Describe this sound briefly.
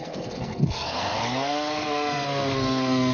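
Two-stroke chainsaw running at high revs while crosscutting birch logs.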